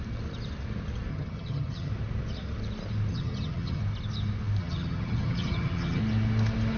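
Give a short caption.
Tabby-and-white cat purring with a steady, fine pulsing close to the microphone as its head is stroked, with small birds chirping in the background.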